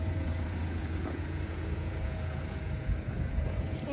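An engine running steadily: a low, even hum under a background hiss.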